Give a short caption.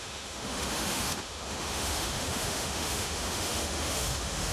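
Rumble of a demolished building collapsing in a cloud of dust and debris, played backwards.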